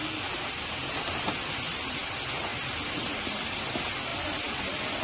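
Steady hiss of flowing water, even and unbroken.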